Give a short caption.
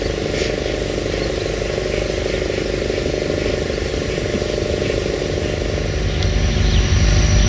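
Steady low mechanical hum with a constant drone.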